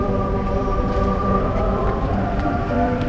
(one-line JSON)
{"title": "windows open, Franciscan Monastery, Maribor - choir", "date": "2014-06-27 20:45:00", "description": "evening ambience, rehearsal", "latitude": "46.56", "longitude": "15.65", "altitude": "275", "timezone": "Europe/Ljubljana"}